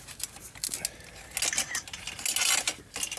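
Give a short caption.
Metal clinks and clicks of a stainless steel stove flue pipe and its clamp being fitted together by hand.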